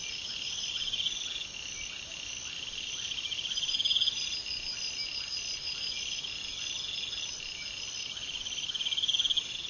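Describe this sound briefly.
Insects chirring in a steady high-pitched chorus.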